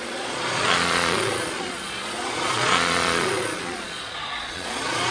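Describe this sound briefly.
Mercedes ML 280 CDI's 3.0 V6 diesel running at idle.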